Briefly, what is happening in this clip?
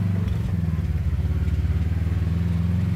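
Side-by-side UTV engine running steadily at low speed under load as the machine crawls over rocks, heard from the driver's seat.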